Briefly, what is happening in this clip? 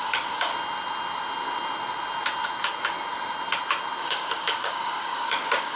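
Keys of a 4Court 970 printer key pad clicking under a finger, about fourteen short presses in irregular groups, over a faint steady hum.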